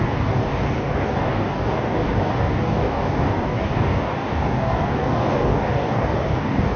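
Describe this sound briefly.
Running noise heard inside a JR West 521 series electric multiple unit, motor car KuMoHa 521: a steady rumble of wheels and running gear on the rails.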